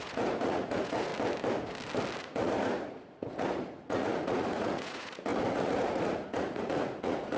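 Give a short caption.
Aerial fireworks going off in a dense, nearly continuous barrage of bangs and crackles.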